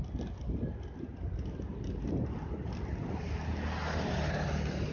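Wind buffeting a phone microphone on a moving bicycle, with a steady low rumble; the noise swells to a louder hiss about three seconds in, and a low steady hum comes in at the same time.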